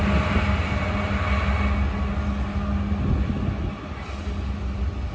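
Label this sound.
freight train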